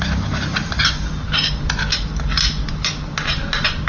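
Steel spoon scraping and clinking inside a small pan, a few irregular strikes and scrapes a second, as the spiced tempering oil is wiped out of it.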